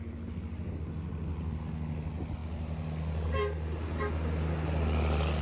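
Heavy diesel truck engine running steadily, growing louder about five seconds in, with two short horn toots a little past the middle.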